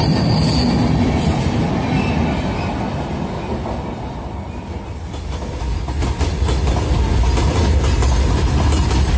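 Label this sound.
train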